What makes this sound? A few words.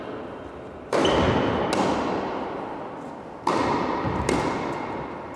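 tennis racket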